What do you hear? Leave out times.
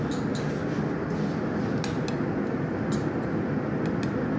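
Pastry brush clicking and tapping against a small ceramic bowl of egg wash.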